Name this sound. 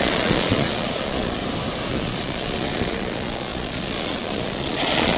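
ocean waves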